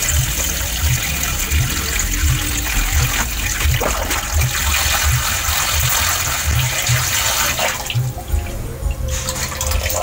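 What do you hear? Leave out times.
Water pouring steadily from a plastic hose into a small rock-lined pool, splashing as the pool fills.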